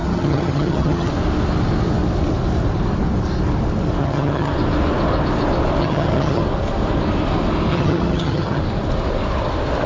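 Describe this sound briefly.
Steady wind rush and rumble on an action camera's microphone during a bicycle ride, with a faint hum underneath.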